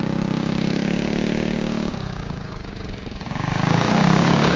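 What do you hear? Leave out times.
Tillotson 212 single-cylinder four-stroke go-kart engine running under way.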